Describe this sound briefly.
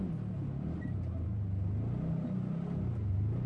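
Side-by-side UTV engine driven off-road over sand hills.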